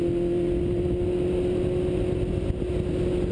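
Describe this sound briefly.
Suzuki GSX-R750's inline-four engine, heard from the rider's helmet.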